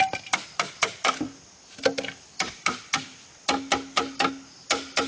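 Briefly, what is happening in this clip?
A hatchet striking bamboo poles: bursts of quick, sharp knocks with short pauses between them, some knocks ringing hollow.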